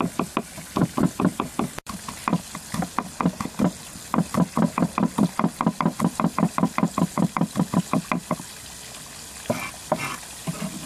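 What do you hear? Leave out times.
Chinese cleaver striking a thick wooden chopping board: a few scattered knocks as garlic cloves are peeled and cut.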